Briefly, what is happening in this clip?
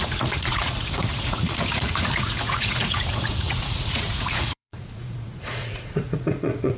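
A puppy splashing and pawing in shallow water in a plastic kiddie pool.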